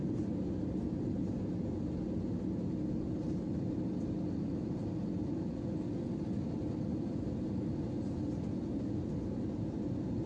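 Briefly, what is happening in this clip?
Airbus A320-216 cabin noise in flight, heard from a window seat beside the CFM56 engine: a steady, loud rush of engine and airflow with a low hum.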